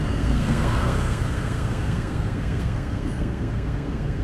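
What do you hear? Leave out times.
Busy city street ambience.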